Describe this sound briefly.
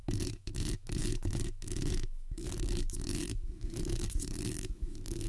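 Long acrylic fingernails scratching rapidly over a condenser microphone's bare metal mesh grille, right on the capsule. It comes as a dense run of short scratchy strokes with brief breaks, and has a deep, boomy undertone.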